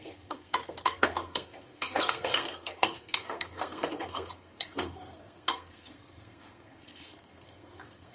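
Metal ladle scraping and clanking against the sides of a metal pressure cooker while stirring and frying thick mutton masala, with the masala sizzling. The stirring stops about six seconds in, leaving a soft steady sizzle.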